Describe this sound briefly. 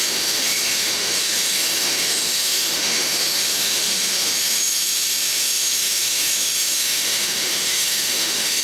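Freight train's covered hopper cars rolling past, steel wheels running on the rails with a steady high-pitched squeal.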